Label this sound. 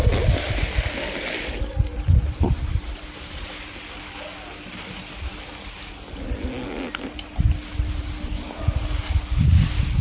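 insect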